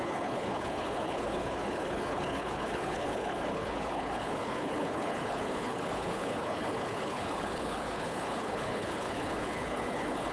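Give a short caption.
Helicopter turbine engine and rotor running steadily, heard from inside the cabin: a loud, even rush with a thin, steady high whine over it.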